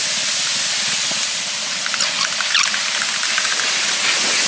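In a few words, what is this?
hiss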